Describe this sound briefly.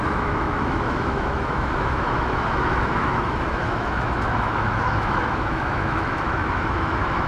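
Jet engines of a Boeing 747-400 giving a loud, steady roar as the four-engined airliner rolls out along the runway just after touchdown.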